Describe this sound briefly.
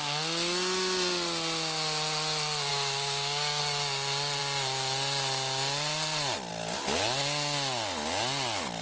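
A chainsaw cutting steadily through a log, dull and muffled.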